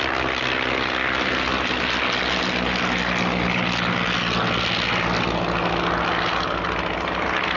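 Vintage biplane piston engines and propellers running steadily as a de Havilland Tiger Moth, with its four-cylinder Gipsy Major, and an Avro Tutor, with its Armstrong Siddeley Lynx radial, fly past in formation. The drone swells slightly midway.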